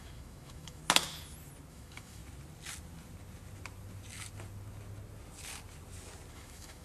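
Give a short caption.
Foam being handled and plucked inside a plastic hard case, with scattered light clicks and knocks against the case.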